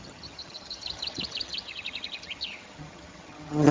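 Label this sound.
fly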